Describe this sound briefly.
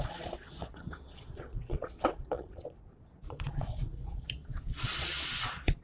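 Close-up eating sounds of a man eating rice and beef curry with his fingers: soft chewing, lip smacks and small clicks.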